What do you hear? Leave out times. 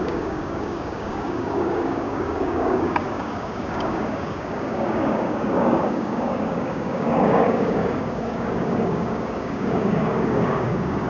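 Honey bees buzzing at the hive.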